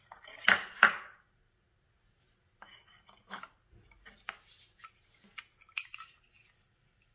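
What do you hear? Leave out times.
Small metallic clicks and knocks of a steel planer blade being handled and set into a handmade plywood gypsum-board planer.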